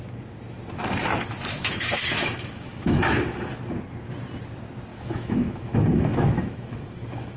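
Gear being shifted in a pickup truck bed: a burst of rustling plastic bags about a second in, then a few knocks and clinks, the heaviest about six seconds in.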